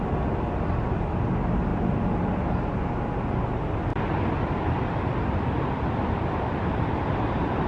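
Steady outdoor background noise, an even rumble and hiss with no distinct events. It turns slightly brighter about four seconds in.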